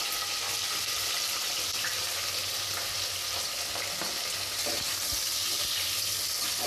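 Sliced onions sizzling as they go into hot ghee and oil in a pressure cooker, with a steady frying hiss. A slotted metal spoon scrapes and clicks a few times about four to five seconds in as the onions are stirred.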